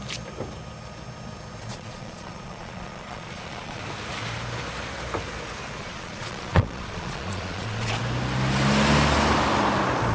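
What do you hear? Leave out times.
A car drives past on a wet road.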